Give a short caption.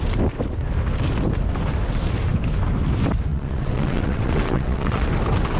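Wind buffeting a helmet-mounted camera's microphone at riding speed, with a steady stream of knocks and rattles from a downhill mountain bike running over rough, muddy ground.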